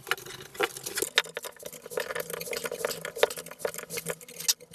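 Light metallic clicks and scrapes of gloved hands handling a steel brake line and its small fittings, irregular and continuous, over a faint steady hum.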